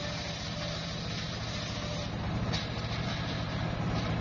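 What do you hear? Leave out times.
Homemade engine-driven circular saw ripping a hardwood log.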